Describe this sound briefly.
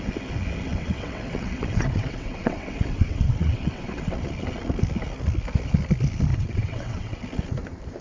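Mountain bike riding down a rough dirt trail, heard from a camera on the rider: a steady low rumble of tyres on dirt and wind noise on the microphone, with scattered knocks and rattles from the bike over bumps.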